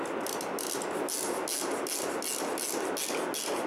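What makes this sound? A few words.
ratchet handle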